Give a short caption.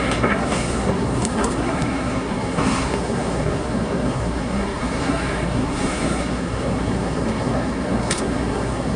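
Small handling noises while laying masking tape on a plastic model ship's deck.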